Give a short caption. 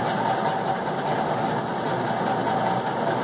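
A steady mechanical hum like a running motor.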